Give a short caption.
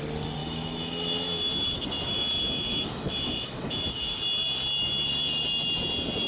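A car driving fast in a convoy of cars, with steady engine and road noise. A high, shrill, steady tone sounds on and off over long stretches.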